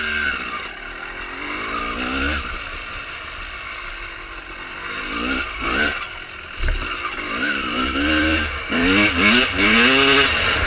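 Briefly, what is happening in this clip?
1995 Honda CR250R's two-stroke single-cylinder engine, breathing through a full Pro Circuit exhaust, revving up and down as the bike is ridden over rough ground.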